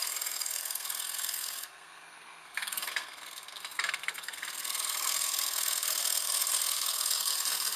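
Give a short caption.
A freshly sharpened gouge making roughing cuts on a walnut blank spinning on a wood lathe.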